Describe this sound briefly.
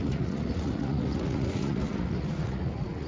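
Footsteps of a person walking on pavement.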